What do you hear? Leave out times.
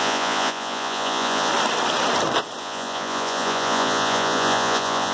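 Heavy rain falling steadily on leaves and wet ground.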